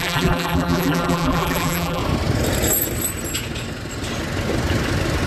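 Diesel farm tractor engine running close by.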